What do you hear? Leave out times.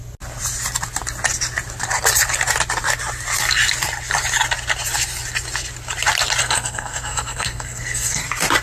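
Small paper and cardboard packaging being handled and torn open.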